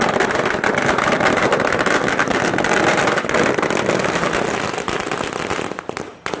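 Firecrackers going off on the road in a rapid, continuous crackle of pops, thinning out into a few separate bangs near the end.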